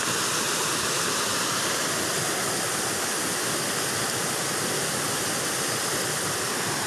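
River water spilling over a small weir, a steady, even rushing that does not change.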